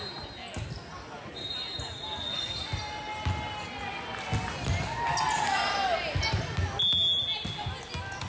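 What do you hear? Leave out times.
Indoor volleyball game in a large, echoing gym: the ball is struck repeatedly, short high squeaks come and go, and players and spectators shout and call throughout.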